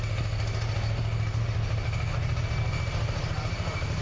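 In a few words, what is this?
street traffic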